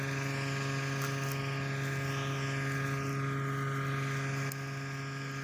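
Straw-making (tudi) combine harvester running steadily under load, a constant, even machine drone that drops a little in level about four and a half seconds in.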